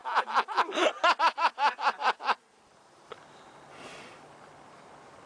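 A person laughing in a rapid, even run of about six pulses a second, stopping abruptly about two and a half seconds in. About four seconds in, a brief soft whoosh as a fire-breather blows a cloud of cocoa powder and icing sugar through a torch flame.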